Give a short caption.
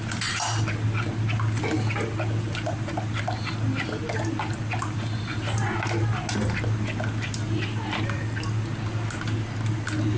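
A wooden spoon stirring thick mango pulp and sugar syrup as it simmers in a metal saucepan, giving irregular small clicks, scrapes and soft pops, over a steady low hum.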